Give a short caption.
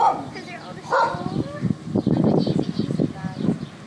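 Several young puppies making small barks and whines, mixed with children's excited voices.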